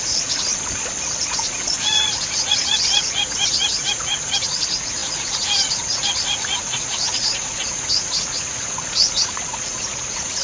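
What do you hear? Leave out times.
Birds chirping: many short high chirps over a steady high-pitched drone.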